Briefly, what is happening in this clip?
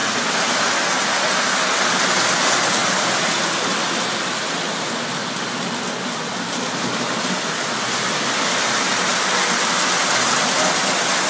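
Model trains running on the layout's track: a steady rolling roar of wheels and motors that swells and eases a little as they pass.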